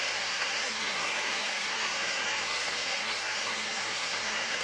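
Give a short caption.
Corded handheld power saw running steadily as its blade cuts through the wall of a shower surround, a continuous motor sound with the cutting noise over it.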